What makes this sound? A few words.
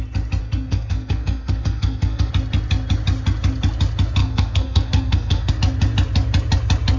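motorcycle engine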